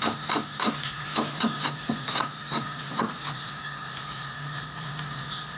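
Kitchen knife thinly slicing shallots on a wooden cutting board: quick, irregular knocks of the blade on the wood, about three a second, stopping a little over three seconds in.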